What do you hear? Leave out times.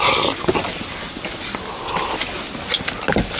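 People eating at a table: chewing and biting, with spoons clicking against porcelain bowls, one clink ringing briefly early on. A few short vocal sounds come in between.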